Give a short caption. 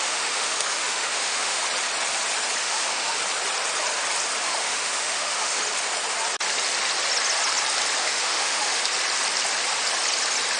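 Shallow river water flowing fast over a flat rock shelf.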